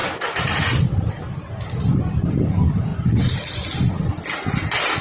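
A round steel tin spinning and rolling on its rim on a hard tiled floor, rattling unevenly as it wobbles, with a louder clatter about four and a half seconds in as it comes to rest flat.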